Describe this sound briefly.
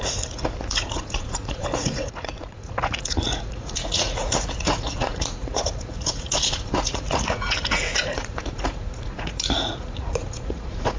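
Close-up eating sounds of spicy bakso soup: wet chewing and slurping, with scattered sharp clicks and short hissy slurps throughout.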